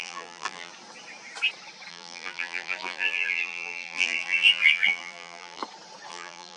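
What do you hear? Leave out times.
Wild songbirds chirping and calling in short, irregular bursts over a steady high-pitched drone.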